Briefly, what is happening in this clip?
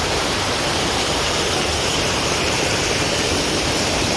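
Creek water cascading over rock ledges and small falls, a steady rushing noise.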